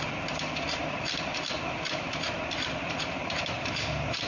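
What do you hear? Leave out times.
Hand tools working on a motorcycle's gearbox shift linkage and kick-start lever.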